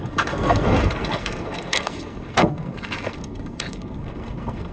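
A rumbling rush with a series of sharp knocks and bangs: a pair about two seconds in, the loudest about two and a half seconds in, and single knocks near four seconds and near the end.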